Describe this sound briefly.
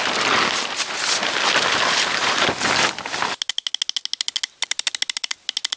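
A thunderstorm.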